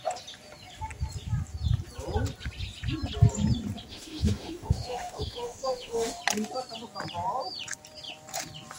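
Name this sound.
chicken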